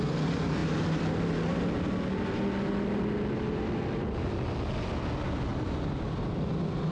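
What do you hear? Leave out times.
Onboard sound of a 602 Sportsman dirt modified's GM 602 crate V8. It first runs at pace-lap speed in a steady drone.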